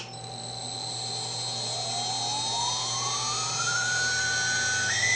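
2.2 kW water-cooled CNC router spindle starting with a sharp click, then spinning up: a whine rising steadily in pitch, with high steady tones above it, stepping up once more near the end. The owner suspects this spindle has bad bearings.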